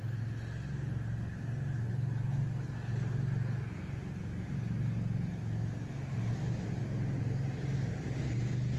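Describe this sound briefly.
Landmaster LM650 utility vehicle's 653cc engine running while the vehicle stands still.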